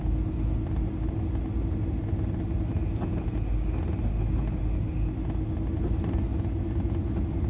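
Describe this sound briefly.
Semi truck's diesel engine running and road noise heard from inside the cab while driving, a steady low rumble.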